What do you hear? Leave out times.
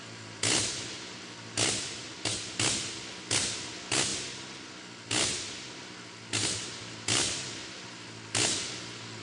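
Gnome rotary aero engine running with its propeller turning.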